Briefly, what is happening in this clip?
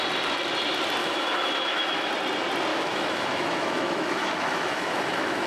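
Boeing 777 jet engines running steadily through a landing flare and touchdown.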